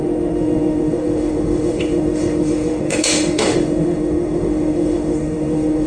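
Two quick clinks of kitchenware about half a second apart, a little past the middle, over a steady low hum.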